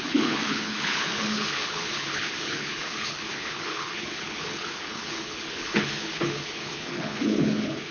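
Toilet flushing: a sudden rush of water that eases into the steady hiss of the cistern refilling. A couple of sharp knocks come a little after five and a half seconds in, and a brief clatter near the end.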